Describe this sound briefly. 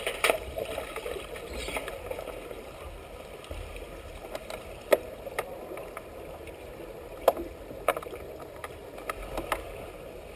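Underwater hockey heard underwater.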